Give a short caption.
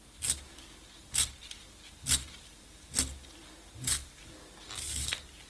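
Wooden pencil being sharpened in a small handheld plastic sharpener.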